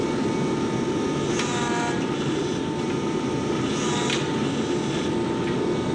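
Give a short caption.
A 17-ton hydraulic press runs with a loud, steady mechanical drone and a whine, its dies pressing and cutting through a hot damascus billet.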